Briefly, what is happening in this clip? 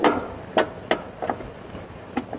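A wrench working the hydraulic line fitting on a clutch master cylinder, giving a string of about eight sharp metal clicks at uneven spacing.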